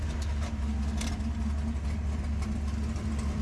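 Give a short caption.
1964 Chevelle drag car's engine, heard from inside the cockpit, running at idle.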